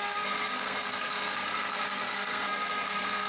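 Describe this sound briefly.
Electric drill running steadily at speed, spinning a 180 V DC treadmill motor as a generator into a solar charge controller that is charging a battery bank. A steady whine with several held tones.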